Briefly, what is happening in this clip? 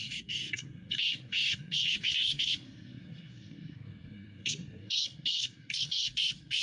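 Caged black francolins calling.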